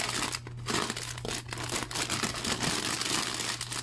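Clear plastic zip-top bag and small plastic packets of diamond-painting drills crinkling and rustling irregularly as they are handled and pulled apart.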